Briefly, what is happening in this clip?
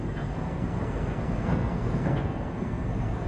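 Port paddle wheel of the paddle steamer Waverley, driven by her triple-expansion steam engine, churning through the water with spray splashing against the paddle box.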